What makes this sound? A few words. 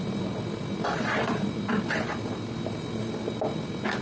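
wooden spoon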